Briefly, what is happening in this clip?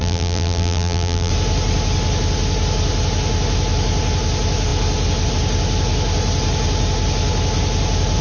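EMD diesel-electric locomotive engine idling with a steady low throb.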